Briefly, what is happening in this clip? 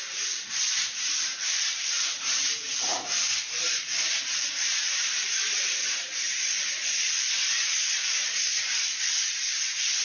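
Sandpaper rubbed by hand over a plastered false ceiling in quick back-and-forth strokes, a steady rasping hiss.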